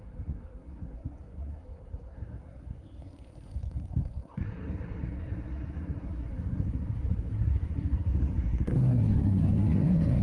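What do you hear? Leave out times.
Outdoor city sound from a run of short clips: traffic on a wide road and heavy wind buffeting the phone microphone as a deep rumble.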